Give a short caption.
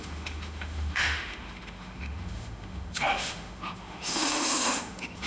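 Close-up eating sounds of wide lapi starch noodles in sauce.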